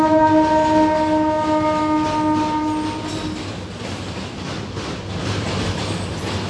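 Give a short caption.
Passenger train crossing a steel truss railway bridge, its wheels clattering and rumbling steadily.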